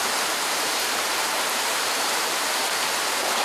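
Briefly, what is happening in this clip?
Steady rushing of a nearby mountain stream.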